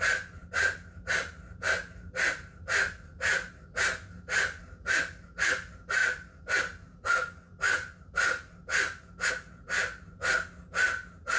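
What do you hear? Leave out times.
Forceful rhythmic breathing through a rounded, open mouth: the steady pumping breath of Kundalini yoga's Fists of Anger kriya.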